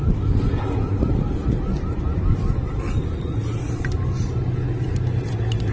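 Steady low background rumble, with a few light clicks as the disassembled fan motor's parts are handled and a faint, quick run of small repeated chirps in the first half.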